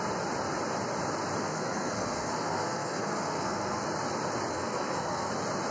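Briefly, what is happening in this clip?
Water pouring over a low concrete weir.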